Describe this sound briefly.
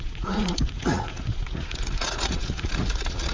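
Mountain bike rolling fast downhill on a loose gravel dirt track: tyres crunching and the bike rattling over stones, with wind buffeting the microphone.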